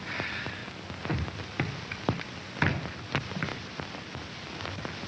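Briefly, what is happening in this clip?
Hiss and crackle of an old film soundtrack.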